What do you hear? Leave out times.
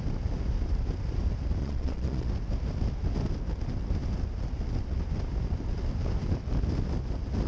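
Wind rushing over the microphone of a camera mounted on a motorcycle cruising at highway speed: a steady low rumble with a constant hiss above it.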